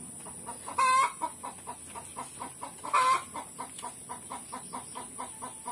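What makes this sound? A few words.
chicken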